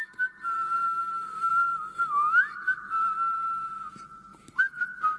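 Whistling a tune: held notes with short upward and downward slides between them. A few sharp clicks come in during the second half.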